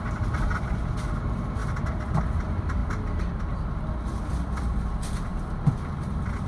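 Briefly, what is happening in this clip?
Mercedes-Benz Citaro II city bus's diesel engine and drivetrain heard from inside the passenger cabin while driving.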